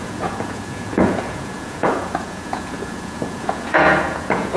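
Red electrical cable being worked through a hole in drywall by hand: scattered light knocks and rustles of cable and hands against the wall, with one louder scraping rustle about three and a half seconds in.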